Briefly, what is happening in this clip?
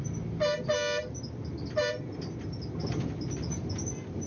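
Steady low rumble of a Volvo bus running on the road.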